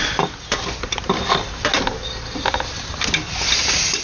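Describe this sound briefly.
Ratchet wrench clicking and metal tools clinking in short irregular bursts as the serpentine belt tensioner is bolted back onto a Honda J35 V6.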